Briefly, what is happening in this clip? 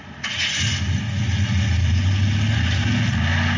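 A car engine running with a low rumble that rises slightly in pitch.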